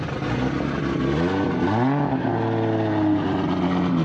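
A car engine revs up quickly about a second in, holds its pitch for a second or so, then eases back down near the end.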